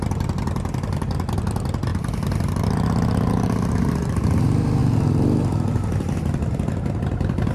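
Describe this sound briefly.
Harley-Davidson V-Rod's V-twin engine running on the move.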